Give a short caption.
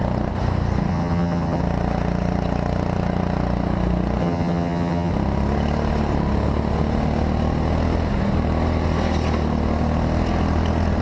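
Go-kart engine running hard, heard from onboard the kart, its pitch shifting as it goes through the corners.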